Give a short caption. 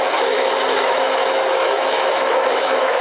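Stick blender running steadily, puréeing tofu and water in a stainless steel bowl into a creamy yoghurt-like consistency.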